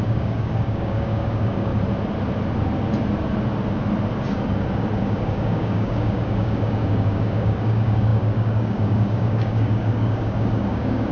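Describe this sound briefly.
Steady low mechanical hum of city background noise.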